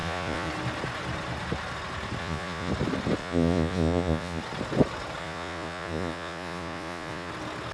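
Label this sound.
truck engine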